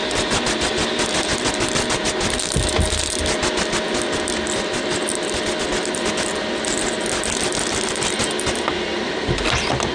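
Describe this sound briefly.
Aerosol spray-paint can spraying a base coat in several short hisses.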